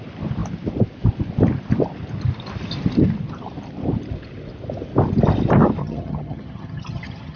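Seawater sloshing and splashing irregularly against shore rocks.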